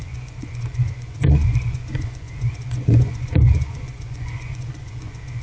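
Barn owl moving in a wooden nest box while tearing at a mouse, making sudden knocks and thumps on the box: a loud one about a second in, a softer one and then the loudest a moment later. A steady low hum runs underneath.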